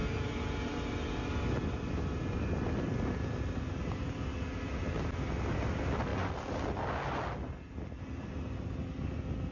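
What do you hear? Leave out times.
Two-stroke triple snowmobile engine running hard at speed, with wind noise on the microphone.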